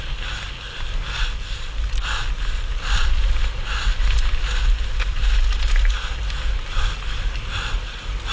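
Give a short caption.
Mountain bike descending a dirt trail at speed, heard through a GoPro: wind buffeting the microphone in a loud, steady low rumble over the noise of the tyres and the bike rattling over the ground, with a few sharp clicks.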